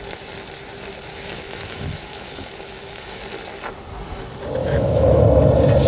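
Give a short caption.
Stick-welding arc running a 7018 electrode on steel plate at about 120 amps, giving a steady crackling sizzle with scattered sharp pops.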